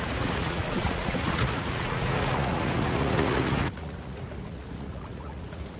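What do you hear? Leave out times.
Wind buffeting the microphone and water rushing along the hull of a Niagara 26 sailboat under sail.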